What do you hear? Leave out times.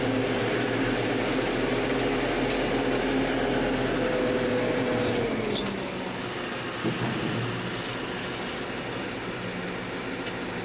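Case Farmall 115U tractor's four-cylinder diesel engine running at raised revs, heard from inside the cab.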